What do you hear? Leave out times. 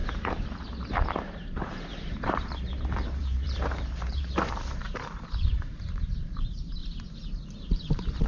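Footsteps crunching on a gravel path, irregular steps.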